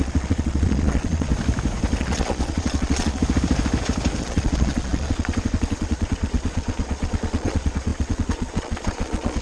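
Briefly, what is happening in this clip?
Motorcycle engine chugging along at low revs, its firing pulses an even, rapid beat.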